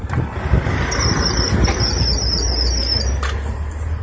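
Road traffic: vehicle engines running low and steady with tyre noise building, and a high, wavering squeal lasting about two seconds through the middle.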